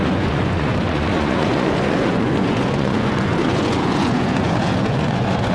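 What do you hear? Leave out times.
Solid-fuel rocket motor of a Shaheen-II ballistic missile roaring at launch.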